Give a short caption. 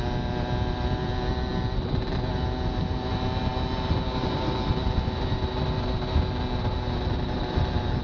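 Aprilia Classic 50 moped's small two-stroke engine running steadily at cruising speed, about 45 km/h. Its pitch shifts slightly a few times, over a constant low rush of wind and road noise.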